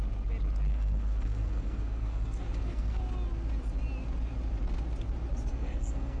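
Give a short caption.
Steady low engine and road rumble heard from inside a vehicle's cabin, with indistinct voices in the background.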